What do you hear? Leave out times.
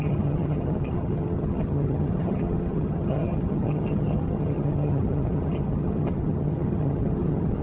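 MAN 4x4 truck's diesel engine running at a steady cruising speed, a constant low drone under heavy rushing wind and road noise at a microphone mounted above the cab.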